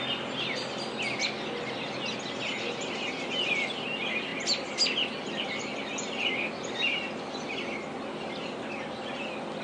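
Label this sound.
birds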